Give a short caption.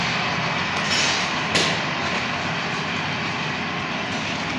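Steady roar of a gas-fired glory hole furnace burning.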